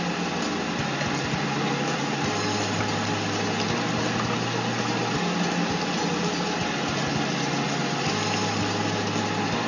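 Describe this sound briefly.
Hot oil sizzling steadily in a frying pan as battered squid rings deep-fry.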